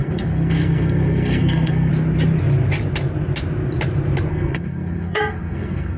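Open wood fire crackling under a stone hearth, with scattered sharp clicks over a steady low hum. One short, sharp pitched sound stands out about five seconds in.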